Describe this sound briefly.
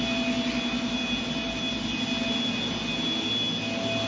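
A steady machine drone with a constant whine held on several fixed pitches, unchanging throughout.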